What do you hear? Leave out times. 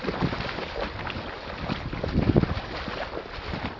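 River water rushing and splashing around wading legs, with wind buffeting the microphone.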